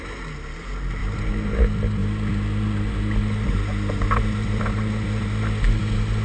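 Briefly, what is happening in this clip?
Sea-Doo 3D Di jet ski's 951cc two-stroke engine running at a steady pitch as the craft travels over the water.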